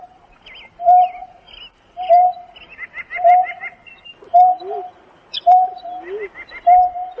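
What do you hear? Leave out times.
Greater painted-snipe calling.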